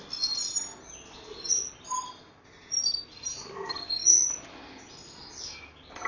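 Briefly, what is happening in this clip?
Gloster canaries in a cage giving short, high chirps scattered through.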